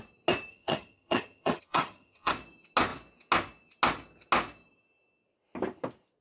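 A mallet tapping repeatedly on a plastic pipe slipped over a Century Centurion B1000 pool pump motor's shaft, seating the end housing onto its new bearing. There are about ten steady strikes, roughly two a second, with a faint ringing behind them. They stop about four and a half seconds in, and two lighter knocks follow.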